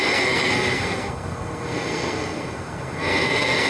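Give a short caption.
A woman's slow, deep breathing.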